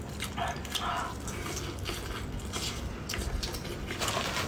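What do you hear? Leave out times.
Close-miked chewing and mouth sounds as chewy, red-glazed meat is eaten, with irregular wet smacks and small clicks.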